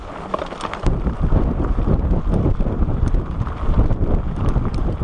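Wind buffeting an action camera's microphone while a mountain bike rolls over a gravel dirt track, with small clicks and rattles from the bike and stones. The rumble gets much louder about a second in.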